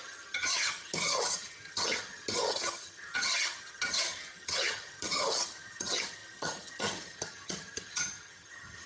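Perforated metal spoon scraping and stirring semolina roasting in a steel kadai, in rough strokes about twice a second that stop about 8 seconds in.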